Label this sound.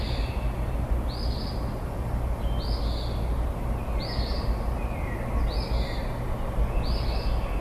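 bird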